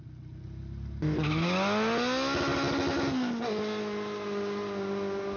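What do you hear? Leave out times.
Honda EK Civic's naturally aspirated K24 four-cylinder being revved in short blips.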